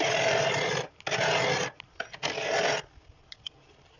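Large metal spoon scraping thick freezer frost in three long strokes, each under a second; after the third stroke only a few faint ticks remain.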